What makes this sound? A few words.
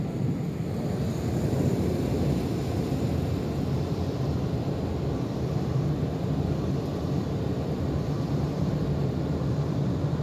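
car wash dryer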